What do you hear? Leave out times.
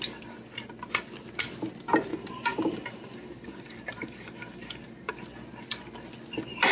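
Metal spoon stirring thick creamy soup in a stainless steel pot, clinking and scraping against the pot now and then, with a few sharp clinks, over a faint steady low hum.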